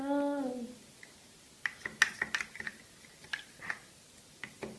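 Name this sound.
spoon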